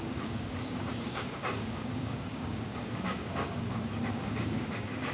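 German shepherd dog panting steadily.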